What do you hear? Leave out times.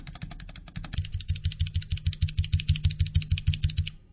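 Typing on a HyperX Alloy Origins mechanical keyboard with Aqua tactile switches: a fast, steady clatter of key presses.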